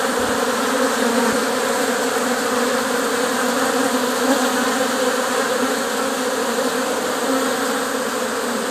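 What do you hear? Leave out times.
A dense cluster of honeybees buzzing steadily as a large colony.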